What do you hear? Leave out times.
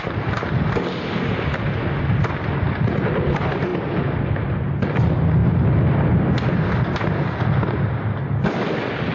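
Heavy sustained gunfire in street fighting.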